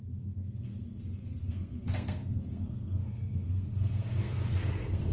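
Tepper passenger lift car travelling upward: a steady low hum that grows louder, a click about one and a half seconds in, and a rising rush of air from about three and a half seconds in.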